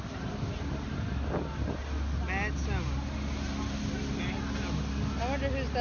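Steady low rumble of a cruise ship under way, swelling a little about one and a half seconds in.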